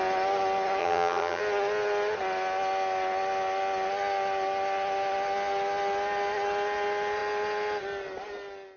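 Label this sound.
engine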